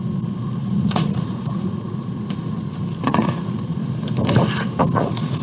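A few short rustles and taps of a large picture book's paper page being handled and turned, mostly between about two and a half and four and a half seconds in.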